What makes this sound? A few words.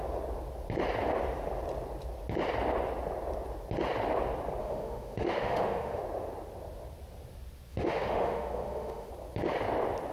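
gunshot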